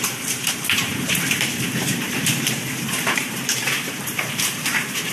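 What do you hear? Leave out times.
Hailstones falling and striking pavement and a roof amid rain. There is a steady hiss.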